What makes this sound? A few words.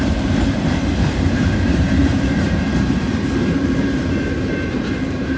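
freight train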